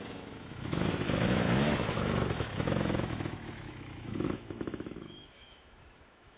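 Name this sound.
motorcycle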